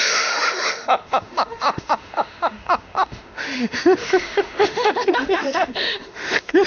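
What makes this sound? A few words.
laughter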